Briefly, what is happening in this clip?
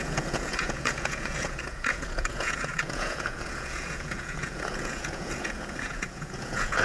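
Skateboard tricks on pavement.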